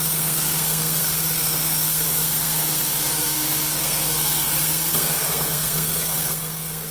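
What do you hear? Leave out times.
Wood-Mizer LT15 Wide band sawmill running as its head feeds the blade through a small olive log.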